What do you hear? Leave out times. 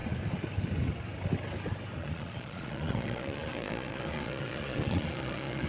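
Motorcycle riding along a rough, broken road: the engine runs steadily under irregular wind buffeting on the microphone and tyre rumble.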